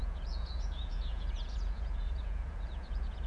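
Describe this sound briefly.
2M62 twin-section diesel locomotive's two-stroke V12 diesel engines rumbling as it approaches at the head of a loaded freight train, getting slightly louder. Birds chirp throughout.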